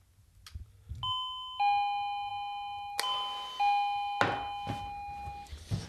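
Two-tone doorbell chime rung twice, each a ding-dong of a higher note then a lower one that rings on and fades. The first comes about a second in, the second about three seconds in. Shuffling movement and footsteps follow near the end.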